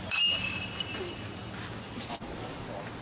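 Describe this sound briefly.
A pitched baseball striking a metal bat.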